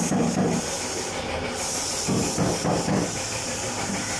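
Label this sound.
spray gun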